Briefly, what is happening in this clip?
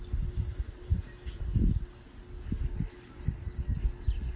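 A few faint bird chirps over low, irregular rumbling and a faint steady hum.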